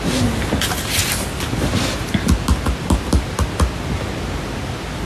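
A run of faint, quick clicks and taps, about a dozen, mostly bunched between about two and three and a half seconds in, over a quiet room.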